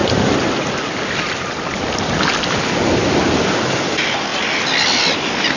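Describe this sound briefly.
Sea waves washing, surging and falling back in slow swells.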